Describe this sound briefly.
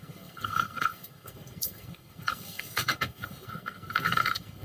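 Scattered small clicks and taps, a few with a short metallic ring, from a hand screwdriver and small screws as the screws of a laptop's internal battery are taken out.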